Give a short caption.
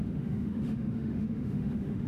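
Airliner cabin noise inside an Airbus A350-900 taxiing: its Rolls-Royce Trent XWB engines at low taxi power give a steady low hum, with a strong drone band and a few faint ticks.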